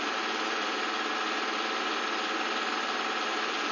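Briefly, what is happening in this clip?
Film projector running with a steady mechanical whir and a few constant tones from its motor and mechanism.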